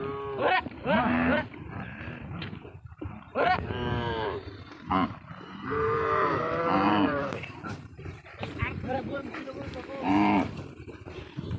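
A herd of cows and calves mooing, one call after another, about half a dozen calls with some overlapping. A single sharp click comes about seven and a half seconds in.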